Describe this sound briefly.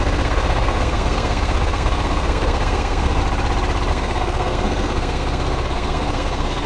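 Hotpoint front-loading washing machine running mid-cycle: a steady low hum with a whirring drone.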